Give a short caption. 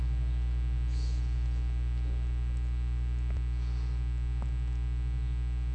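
Steady low electrical mains hum with a stack of overtones.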